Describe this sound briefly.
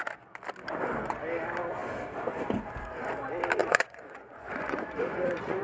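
Airsoft guns firing in short clusters of sharp clicks.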